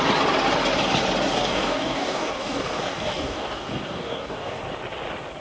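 Small narrow-gauge diesel locomotive running past close by on the adjacent track, then moving away, its engine and wheels fading steadily, with a few clicks from the wheels on the rails.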